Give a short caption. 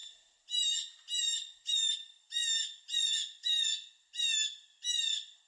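Blue jay calling.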